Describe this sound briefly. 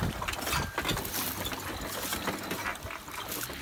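Metal shovel scooping manure from a heap and flinging it across a field: irregular scrapes of the blade in the soil and soft thuds.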